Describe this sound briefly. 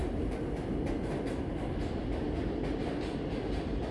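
IRT subway train pulling out of an elevated station and running away along the track, its wheels clicking rapidly over the rail joints over a heavy rumble.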